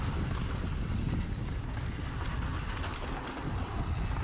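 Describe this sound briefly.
Wind buffeting the microphone and a mountain bike's tyres and frame rattling over dirt and rock on a downhill run, steady and loud.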